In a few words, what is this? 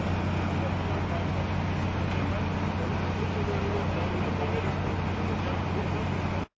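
vehicle engine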